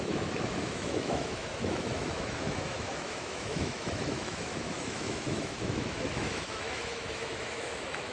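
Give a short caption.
Steady rushing noise of fire hoses spraying water onto a large fire, with uneven louder surges.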